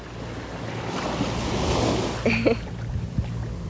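Sea water sloshing and lapping in shallow surf, with wind rumbling on the microphone. A short shout cuts in about two and a half seconds in.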